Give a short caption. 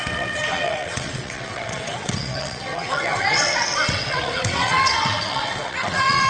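Basketball bouncing on a hardwood gym floor during play, with players and spectators calling out in the echoing hall.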